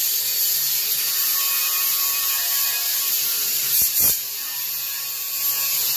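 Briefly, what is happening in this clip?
Grinder with a wire wheel running steadily, scrubbing rust and loose paint off a steel mower deck to bare it for primer.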